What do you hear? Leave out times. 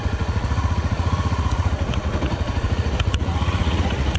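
Off-road trail motorbike engine running at low revs with a fast, steady pulse as the bike coasts down a rocky dirt slope.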